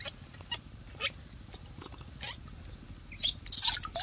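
Newborn baby monkey crying while being bathed: a few faint short whimpers, then two sharp, high-pitched squeals about three and a half seconds in.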